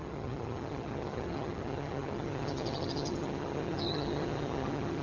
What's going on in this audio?
Windy UK Woodland in late Winter with European Robin singing
Unprocessed wildtrack audio recorded with a Tascam DR-22WL with a Rycote softie on the ground in a woodland in North Somerset (Weston-super-Mare) in late winter. There was a strong wind in the canopy above, which was ebbing and flowing throughout the recording. Buds were just starting to burst on smaller tress and this was recorded at 11AM in the morning, during a lull while no visitors were walking through the area. The surrounding vegetation was mostly large beech trees, with undergrowth of ash and a very big holly bush, from which a European Robin (Erithacus rubecula) was singing. A pretty clean recording, if you're looking for something wind the sound of wind in it, but otherwise the wind is quite loud and might be distracting. A second version was recorded just before this, and is included in this same collection.